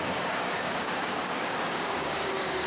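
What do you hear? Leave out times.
City trams running on street track, with cars passing.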